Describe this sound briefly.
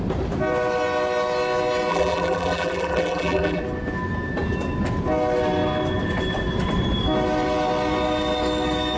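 Covered hopper cars rolling past with wheel clatter behind an EMD GP30 locomotive, whose K5LA five-chime air horn sounds a grade-crossing signal up the line: two long blasts, a short one.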